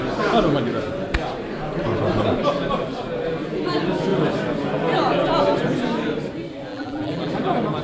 hosingen, nature park house, exhibition
Inside the nature park house at the opening of the permanent nature park exhibition. The sound of the exhibition guests conversation.
Im Naturparkhaus zur Eröffnung der Naturprak Dauerausstellung. Der Klang der Unterhaltungen der Ausstellungsbesucher.
maison du parc - expo